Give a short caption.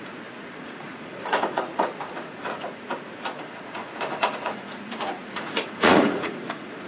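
Hand work on a 1963 Chevrolet C10's door and side trim.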